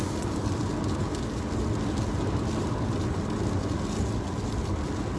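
Steady road and engine noise heard from inside a moving car driving at a constant speed: a low, even rumble of tyres and engine.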